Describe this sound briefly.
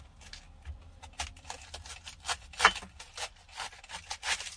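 Kitchen knife cutting through a head of cabbage on a wooden cutting board: runs of quick crisp cuts, with the blade scraping on the board, broken by short pauses.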